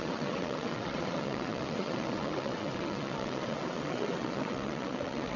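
Shallow mountain stream running over rocks: a steady rush of water heard close to the surface.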